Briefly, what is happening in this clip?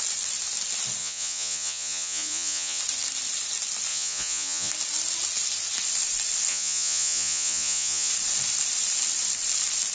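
Onions, potatoes, peanuts, peas and cauliflower frying in oil in a kadai: a steady sizzle, with a spatula stirring and scraping through the vegetables.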